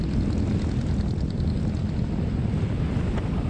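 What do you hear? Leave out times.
Luscombe light plane's engine and propeller running through a landing, buried in heavy wind rush on an outside-mounted camera.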